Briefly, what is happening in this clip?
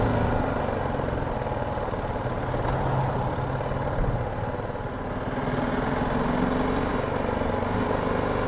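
Motorcycle engine running while the bike is ridden, its pitch rising and falling with the throttle, over a constant low rumble of wind on the microphone.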